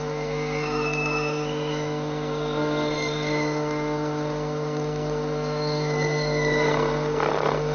Kaliningrad, Russia, electromagnetic field under the bridge
standing under the bridge with electromagnetic antenna and listening to the traffic above